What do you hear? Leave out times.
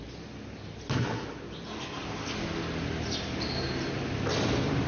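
Basketball being dribbled on a concrete court under a metal roof.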